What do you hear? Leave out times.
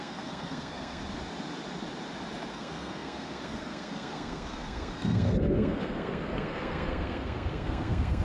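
Steady rush of running creek water.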